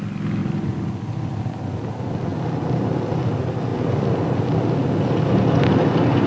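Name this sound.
aircraft engine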